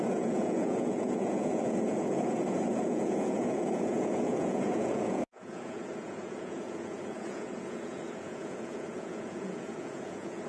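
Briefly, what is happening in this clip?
A 60W JPT MOPA fiber laser marking machine running while deep-engraving a brass plate: a steady mechanical hum with a faint high whine.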